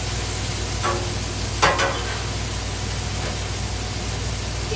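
Ground-beef burger patties and onions sizzling on a Blackstone flat-top griddle, with sharp metallic clinks of a steel spatula against the griddle about one and two seconds in.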